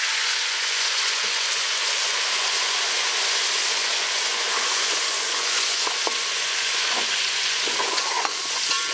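Water poured onto lamb trotters frying in hot oil in an aluminium pot, making the oil sizzle and hiss steadily as it turns to steam. A wooden spatula stirs the pot, with a few light knocks against the metal in the second half.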